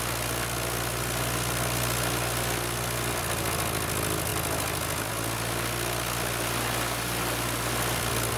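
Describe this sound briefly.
Cessna 172M's four-cylinder Lycoming O-320 aircraft engine running uncowled with the propeller turning, in its first run after ten years unused. It runs steadily.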